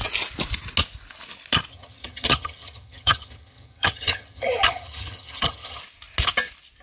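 Steady chopping: a blade striking wood in an even rhythm, about one sharp blow every three-quarters of a second, some ten strikes in all.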